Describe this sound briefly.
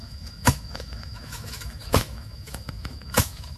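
About a dozen sharp, separate strikes at uneven intervals, over a steady high-pitched whine.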